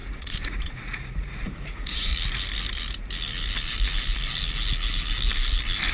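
Fishing reel running as line moves through it: a steady high whirr, patchy at first, then continuous with one brief break, stopping shortly before the end.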